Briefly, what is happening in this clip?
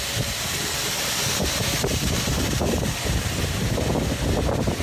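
Wind rumbling on the microphone.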